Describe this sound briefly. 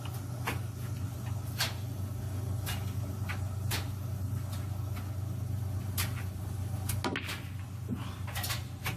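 Billiard balls clacking sharply now and then during a pool game, a dozen or so separate knocks at irregular intervals, over a steady low hum.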